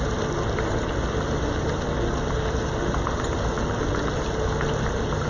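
Meat sizzling steadily as it browns in a pot, with faint scattered crackles.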